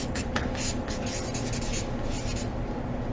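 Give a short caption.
Felt-tip marker writing on flip-chart paper: short strokes in quick runs with brief pauses between letters, over a steady low room hum.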